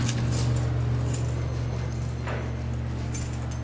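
A ring of keys jangling and clinking lightly over a steady low hum, with one short knock about two and a half seconds in.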